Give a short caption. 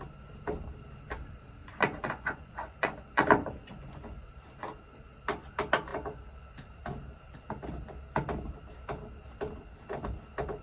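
Scattered light clicks and knocks, coming in clusters, as a plastic grab handle and its mounting screws are worked into the van's roof headliner by hand.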